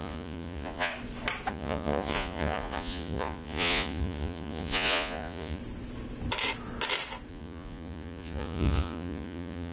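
LEGO Technic plastic parts being handled: irregular small clicks and clatters as friction pins are pressed into beams and pieces are set down on a tabletop.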